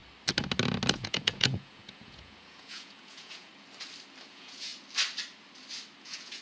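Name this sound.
MIG welder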